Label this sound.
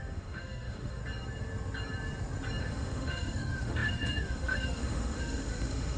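train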